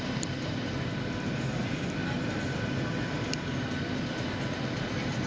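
Steady cabin drone of a jet airliner's engines and airflow during descent, with a faint steady whine above it.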